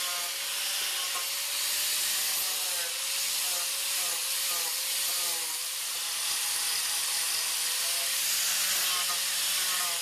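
Angle grinder with a King Arthur's Tools Holy Galahad grinding disc carving into wood: a steady motor whine that wavers slightly, over a loud hiss of the disc abrading the wood.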